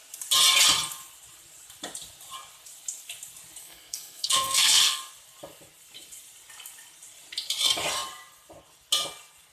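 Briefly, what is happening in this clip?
Metal slotted spatula scraping and clanking against a metal wok while fried tempe pieces are scooped out onto a plate.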